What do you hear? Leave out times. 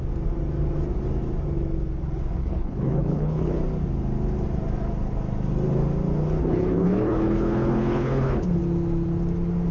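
The wagon's 430-cubic-inch LS V8 running hard on a road course.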